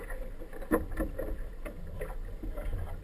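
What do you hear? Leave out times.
Inflatable boat coming slowly alongside a marina dock: a steady low rumble with scattered knocks and clunks.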